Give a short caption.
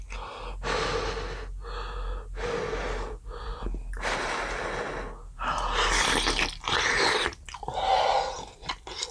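Close-up chewing and mouth sounds of a person eating dumpling soup.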